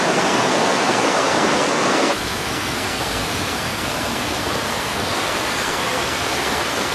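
Stream rapids rushing steadily over rocks. About two seconds in, the sound cuts to a slightly quieter, deeper rush of water.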